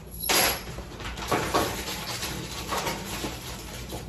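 A single sharp knock or clatter about half a second in, followed by a few fainter handling knocks and shuffles as equipment is moved about.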